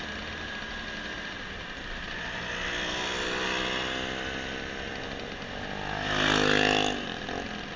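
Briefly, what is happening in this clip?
Small motor scooters running on the move, the rider's own Honda scooter and a group of Vespas ahead, with the engine pitch rising and falling as they speed up and slow down.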